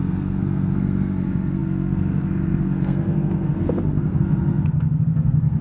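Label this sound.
motorcycle engine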